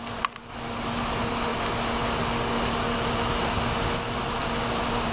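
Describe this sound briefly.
Electric arc from a 13.8 V, 23 A power-supply lead held against a motherboard's northbridge chip.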